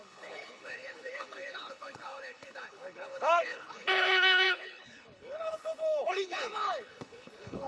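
Men shouting calls across an outdoor football pitch, several voices overlapping. A little after the middle comes one loud, flat held tone of about half a second.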